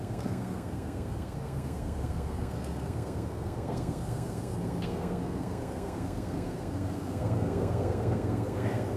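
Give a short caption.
Breaded potato croquettes frying in hot oil in a square non-stick pan.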